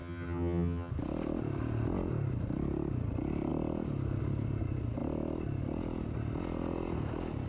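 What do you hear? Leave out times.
Dirt bike engine running continuously on a rough trail, its note rising and falling as the throttle opens and closes.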